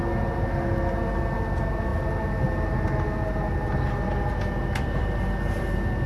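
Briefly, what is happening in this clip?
Electric passenger train running at speed, heard from inside the carriage.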